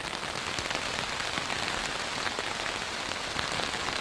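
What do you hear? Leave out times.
Heavy rain falling steadily.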